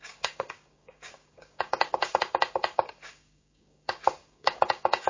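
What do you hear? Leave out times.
Weishi timegrapher's menu buttons pressed repeatedly to scroll a setting. The result is faint runs of quick clicks with short pauses between the runs.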